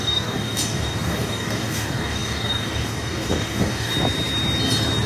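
Steady drone of workshop machinery, with a constant high whine over it and a few soft taps about two thirds through.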